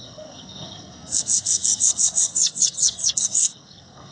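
Bananaquit singing one rapid, high-pitched burst of about sixteen notes, starting about a second in and lasting a little over two seconds, the later notes sweeping sharply downward before it stops abruptly.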